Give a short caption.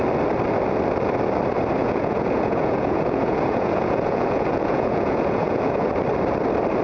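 Lightwing GR-912 light aircraft's Rotax 912 engine and propeller running steadily, heard from a camera mounted on the aircraft as an even, unchanging rush of engine and air noise.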